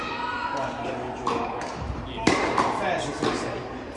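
Tennis ball knocks, racket hits and bounces on the court surface, a series of sharp knocks with the loudest about two and a half seconds in, over voices.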